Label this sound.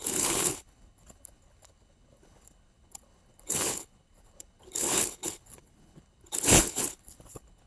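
fabric rustling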